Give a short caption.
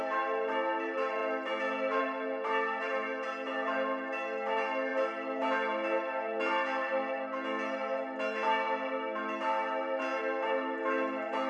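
Several church bells of a village parish church ringing together in a continuous full peal, their strokes overlapping in a steady, uneven pattern with long ringing tones.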